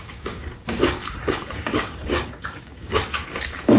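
Soft, irregular chewing and mouth noises of people eating, with light clinks of a spoon in a bowl. A sharper clack comes near the end, like utensils set down.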